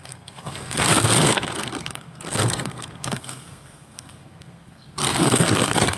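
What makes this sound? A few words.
rustling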